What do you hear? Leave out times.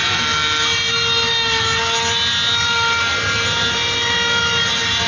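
Milwaukee cordless router running at speed with a steady high whine.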